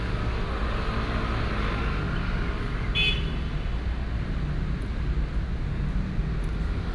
Miaoli County Government, 苗栗市 - In the Plaza
bird sound, Traffic sound